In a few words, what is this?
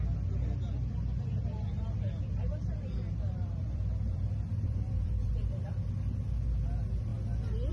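boat engine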